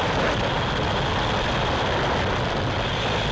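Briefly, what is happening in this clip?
Race vehicle's engine running hard with road and wind noise, loud and unbroken, as picked up by a camera mounted on board; faint pitch lines waver as the engine speed rises and falls through the turns.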